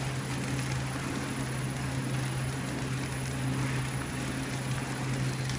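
Horizontal flow-pack wrapping machine running steadily, a constant low hum under an even mechanical whir.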